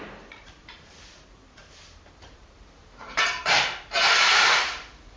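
Broom bristles sweeping litter across a concrete floor: a faint swish early, then near the end two short strokes followed by a longer, louder scrape.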